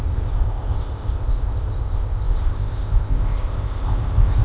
all the mornings of the ... - mar 5 2013 tue